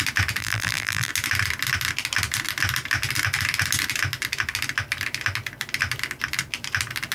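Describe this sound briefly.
Typing at a normal pace on a Zoom75 EE mechanical keyboard with WS Morandi switches, with no PCB or case foam fitted: a steady run of key clacks.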